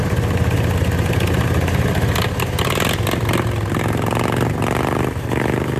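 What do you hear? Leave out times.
Engine of a lifted Dynamark lawn tractor running hard as the mower is driven through mud.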